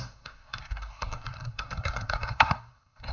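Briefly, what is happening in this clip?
Typing on a computer keyboard.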